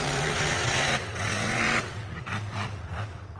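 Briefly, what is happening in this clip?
Off-road rock-racing buggy engines revving hard.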